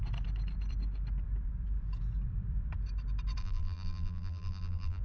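Steel pipe wrenches clicking and scraping on the fittings of a gas pipe as they grip and turn the joint tight, in runs of quick metallic ticks that ring briefly, thickest from about two and a half seconds in. A steady low rumble runs underneath.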